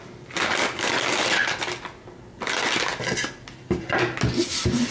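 A plastic candy bag crinkling and rustling as it is handled, in three bursts, with a few sharper clicks in the last.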